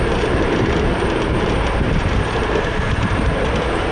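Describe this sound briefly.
Steady road and wind noise from riding a Xiaomi Mi Pro 2 electric scooter, mixed with the sound of car traffic passing alongside.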